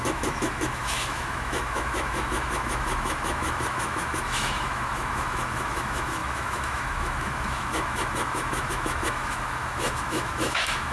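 Red colored pencil hatching on paper: quick scratching strokes, distinct at first, then blending into a steady rasp, with one sharper tick near the end.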